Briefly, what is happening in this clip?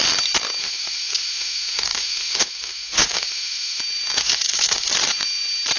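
A small metal pick scraping tacky, packed grease out of the threads of a lathe's lead screw.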